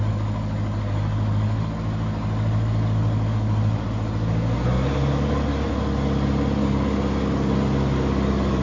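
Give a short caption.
Diesel engine of a Mitsubishi Ragasa truck running steadily under load, driving its PTO winch to reel in the cable and haul the truck forward.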